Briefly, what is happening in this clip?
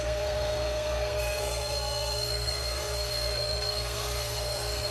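A two-stage dust collector and a table saw start one after the other.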